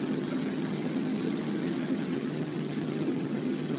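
Airliner in flight heard from inside the cabin: a steady, even rumble of engine and airflow noise.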